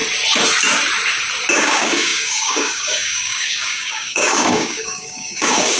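Metal spatula and spoon scraping and stirring a thick tamarind-and-jaggery pickle in a steel kadai, with three sharp ringing clinks of metal on steel about one and a half, four, and five and a half seconds in.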